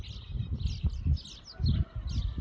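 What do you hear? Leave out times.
Small birds chirping in quick, repeated short calls. An uneven low rumble of wind on the microphone comes and goes beneath them.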